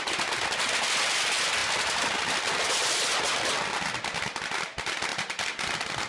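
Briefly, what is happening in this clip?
Strings of Chinese firecrackers going off in a dense, continuous rattle of bangs.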